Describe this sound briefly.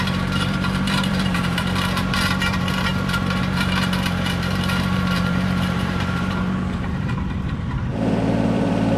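A vehicle engine running steadily with a rapid clatter.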